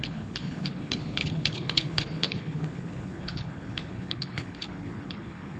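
Small sharp switch clicks: a rapid, irregular run of about a dozen in the first two and a half seconds, then a few more spaced out, over a low steady hum.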